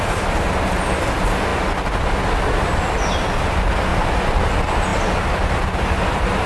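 Steady loud rushing noise with a deep low rumble. A small bird gives short, high, falling calls above it a few times.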